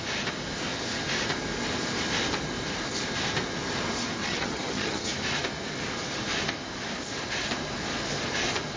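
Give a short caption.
TYM1050Y automatic flatbed foil-stamping press running: a steady mechanical clatter with dense, rapid clicking from its sheet feed and platen.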